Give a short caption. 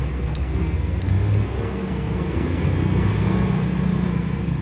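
An engine running steadily in the background, a low even rumble, with a few faint light clicks.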